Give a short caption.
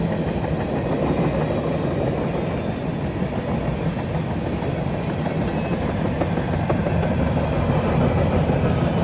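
Freight train cars rolling steadily past: the continuous rumble and clatter of steel wheels on rail from a string of tank cars.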